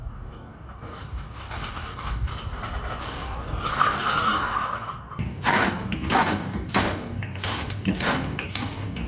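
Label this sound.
bottle capper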